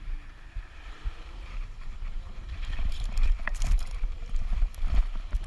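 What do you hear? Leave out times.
E-bike ridden fast.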